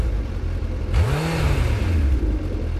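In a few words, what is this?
motorcycle engine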